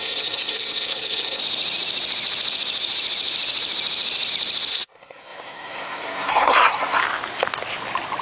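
A steady, high-pitched, fast-pulsing insect chorus that cuts off abruptly about four and a half seconds in. Then quieter riverbank air with a few sharp clicks and the hooked rainbow trout splashing at the surface.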